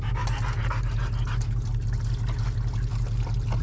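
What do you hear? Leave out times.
Deer hounds panting hard, winded from running and fighting, over a steady low hum.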